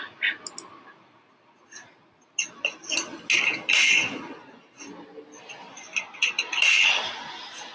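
Plastic clicks and clacks of a Nerf Mega Cycloneshock blaster being handled and reloaded, with two sharper clacks about three and a half and six and a half seconds in, heard from a video playing on the computer.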